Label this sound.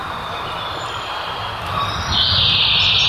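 bird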